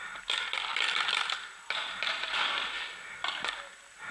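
Footsteps crunching over brick rubble and debris: a quick cluster of sharp crunches and clicks about a second in, a scuffing stretch, then two more crunches near the end.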